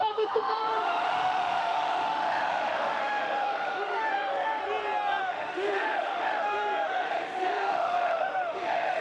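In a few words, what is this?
crowd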